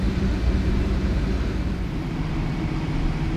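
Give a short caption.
John Deere 350D LC excavator's diesel engine working at high revs, with a few sharp knocks of the bucket against broken asphalt.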